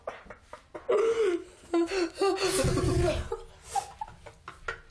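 Someone laughing in a run of bursts for a couple of seconds, with a low rumble from the phone being handled partway through.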